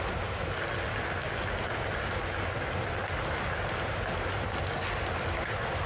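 Boiled chicken halves frying in hot oil in a wok: a steady low sizzle with scattered crackles, and a short burst of sharp clicks near the end. The skin was drained dry, so the oil sizzles without much spattering.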